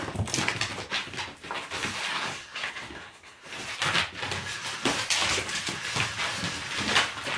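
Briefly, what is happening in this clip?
A dog barking and whining in quick, irregular bursts at a toy robot dinosaur.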